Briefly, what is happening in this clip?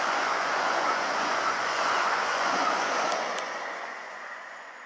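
Class 450 Desiro electric multiple unit passing close by.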